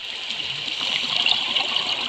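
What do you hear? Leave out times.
Scuba regulator breathing heard underwater: gushing, bubbling rush of divers' exhaled air bubbles.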